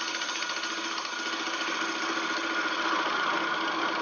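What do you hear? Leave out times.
Hand-held lathe tool cutting into a spinning poplar blank on a wood lathe: a continuous rasping hiss of wood being cut over a steady hum.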